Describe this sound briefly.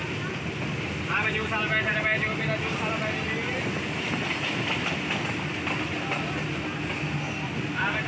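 Steady running noise of a passenger train in motion, heard from inside a coach at the window: wheels rolling on the rails with the coach rumbling. Voices come through in the background at times.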